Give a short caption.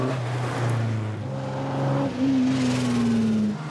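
Racing engines revving in a string of edited shots.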